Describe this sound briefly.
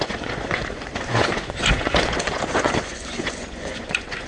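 Mountain bike riding fast down a rocky, rutted dirt trail: tyres crunching over gravel and stones, with frequent irregular sharp knocks and rattles as the bike hits rocks and bumps.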